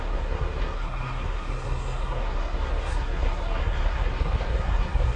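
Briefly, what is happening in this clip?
Heavy snow-removal machinery at work: diesel engines rising and falling in pitch as the machines scrape packed snow and ice off the road.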